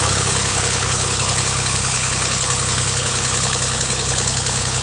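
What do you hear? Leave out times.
Light single-engine propeller aircraft's piston engine running steadily at low power while taxiing.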